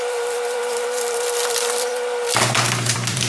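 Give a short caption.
Foil balloons crinkling and crackling as they are handled and blown up through a straw, over a steady low hum.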